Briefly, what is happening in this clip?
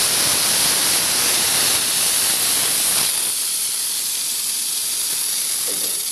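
Faema E71 espresso machine's steam wand opened.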